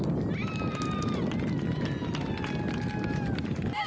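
Wind buffeting the microphone in a steady low rumble, with long drawn-out high-pitched shouts over it, one sliding slowly down in pitch.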